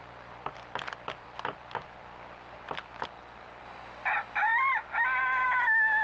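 Rooster crowing in a pitched call of several rising-and-falling segments, about two seconds long and ending on a held higher note, starting a little past the middle. Before it comes a scattered series of sharp clicks.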